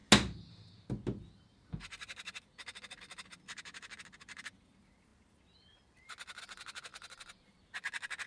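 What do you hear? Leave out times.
A few sharp knocks as the lid of a media blasting cabinet is shut.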